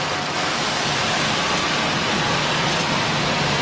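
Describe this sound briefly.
Folder gluer and automatic carton packer line running: a steady, dense mechanical noise of rollers, belts and drives moving cartons through.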